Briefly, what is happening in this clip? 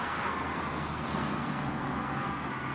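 Road traffic: a continuous rush of vehicles passing.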